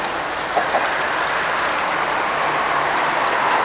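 Road traffic passing: a steady tyre-and-engine noise that swells toward the end as a vehicle draws near, with two light taps about a second in.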